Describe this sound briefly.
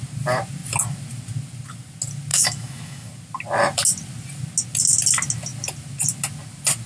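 Scattered soft clicks and taps from hands meeting each other and the body during sign language, irregular, over a steady low hum.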